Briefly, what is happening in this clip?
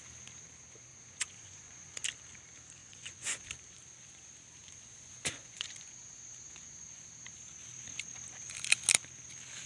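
Steady high-pitched insect drone, likely crickets, with irregular sharp snaps and crackles of footsteps through dry leaves and undergrowth.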